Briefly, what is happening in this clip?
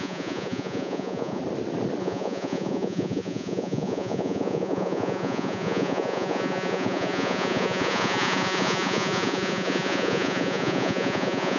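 Ocean surf breaking and foam washing up the sand, with wind buffeting the microphone.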